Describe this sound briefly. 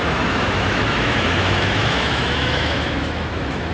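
Steady street traffic rumble at a tram stop.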